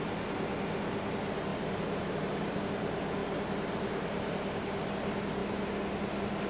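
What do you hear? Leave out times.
Heavy-duty wrecker's diesel engine running at a steady, even speed.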